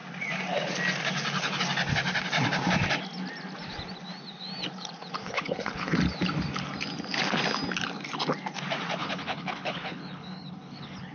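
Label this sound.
dog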